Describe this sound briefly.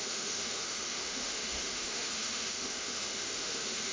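Steam locomotive Tornado, a Peppercorn A1 Pacific, standing still with a loud, steady hiss of escaping steam that does not change.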